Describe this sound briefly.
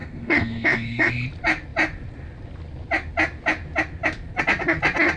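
Mallard duck call being blown to circling mallards: a run of loud, evenly spaced quacks.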